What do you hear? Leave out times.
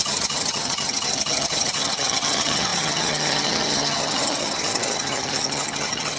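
Small homemade single-cylinder steam engine, 1.870-inch bore by 2-inch stroke, running fast on steam from its boiler, a steady, rapid mechanical beat with a hiss of steam.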